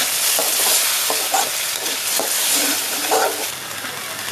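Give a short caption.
Chopped garlic sizzling in hot oil in a steel wok, stirred with a metal spatula that scrapes and clicks against the pan.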